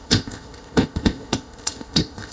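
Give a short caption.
Sticky clear slime packed with jelly balls being pressed, squeezed and stretched by hand. For most of the stretch it gives quick sticky clicks and pops as the fingers press in and pull away.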